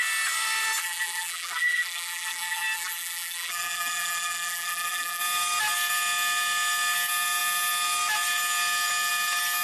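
Tormach PCNC 1100 CNC mill's end mill cutting an aluminium part: a loud, high-pitched cutting whine of several tones at once, changing to a new pitch a few times as the toolpath changes, with a short break near the end.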